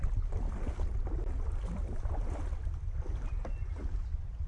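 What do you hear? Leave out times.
Wind buffeting the microphone, a steady low rumble, with scattered rustling and light knocks over it.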